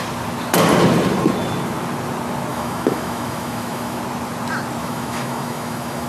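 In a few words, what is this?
baseball bat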